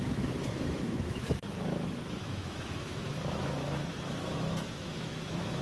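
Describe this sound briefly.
Roadside traffic.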